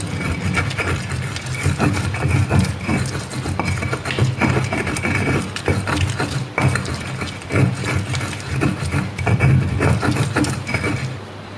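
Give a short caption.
Pestle grinding garlic, shallots and kencur with salt against a stone mortar (cobek): continuous scraping and crushing with many small clicks of the pestle on the stone.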